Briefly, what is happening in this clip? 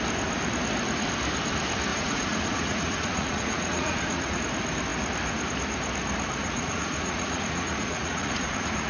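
A JR 205 series electric commuter train approaching.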